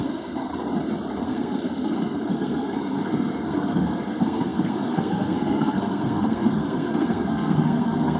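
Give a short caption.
Claas Crop Tiger combine harvester running while it harvests, growing louder as it approaches.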